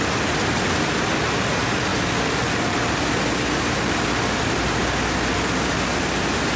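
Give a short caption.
Tunnel car wash at work: spinning cloth wraparound brushes scrubbing a car under spraying water, a loud, steady rush of water and cloth with a low steady hum underneath.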